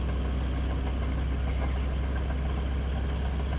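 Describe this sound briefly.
Caterpillar D4H crawler dozer's diesel engine running steadily with a deep, even drone.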